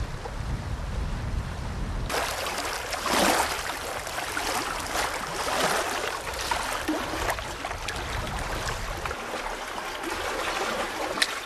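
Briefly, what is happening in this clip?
Small waves lapping and trickling against a stony loch shore, with scattered sharp clicks and taps.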